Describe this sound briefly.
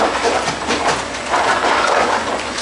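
Can-Am Outlander's hard plastic body panel being worked free from under the front cowling: irregular scraping, creaking and clicking of plastic on plastic.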